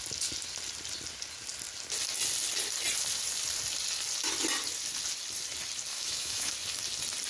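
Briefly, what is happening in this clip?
Egg and cabbage omelette sizzling in hot oil in a flat pan over a wood fire, a steady hiss that jumps louder and quieter several times.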